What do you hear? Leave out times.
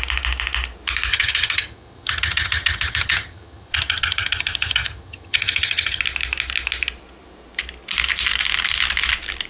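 Mechanical keyboard typing on a KBDFans Tofu 65 2.0 with Alpaca v2 linear switches, a bowl-mounted FR4 plate and GMK keycaps, a build the owner finds quite muted.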